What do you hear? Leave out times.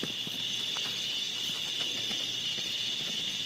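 Steady, high-pitched chorus of night insects chirring.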